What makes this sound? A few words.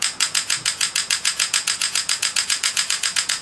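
engraving handpiece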